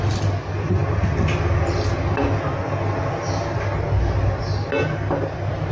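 A frying pan of oil heating on the stove, giving a few sharp ticks over a low steady hum; the loudest tick comes about five seconds in.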